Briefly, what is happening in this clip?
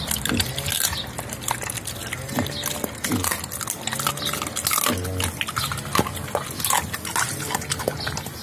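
Doberman pinscher eating from a steel bowl of fried bread, raw chicken and lettuce: irregular wet chewing and sharp crunches, with clicks of teeth against food and bowl.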